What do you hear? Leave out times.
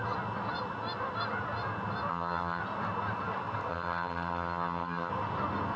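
A large flock of geese honking continuously, a dense chorus of many overlapping calls.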